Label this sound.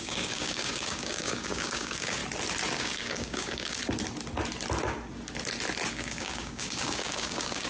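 crinkling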